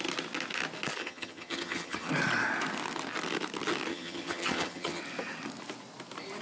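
Stiff plastic clamshell packaging of a graphing calculator crinkling and crackling as it is cut and pried open with a knife and hands. Irregular sharp snaps run through it, the loudest a little under a second in.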